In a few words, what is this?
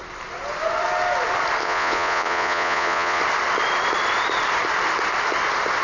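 applause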